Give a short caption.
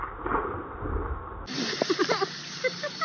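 A splash as a person flips backward into a swimming pool.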